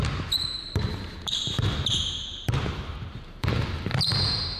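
Basketball dribbled on a hardwood gym floor, bouncing at an uneven pace of one to two bounces a second, with short high squeaks from sneakers on the court between bounces.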